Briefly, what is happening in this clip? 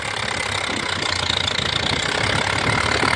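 Tractor diesel engine running under load as a Mahindra Yuvo hauls a trolley heaped with earth through mud. The engine note shifts up and down several times.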